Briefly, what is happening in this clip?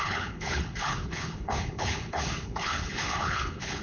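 Wooden spatula stirring dry, raw rice as it toasts golden in an oil-free skillet: a steady, irregular run of scrapes and light rattling clicks of grains against the pan.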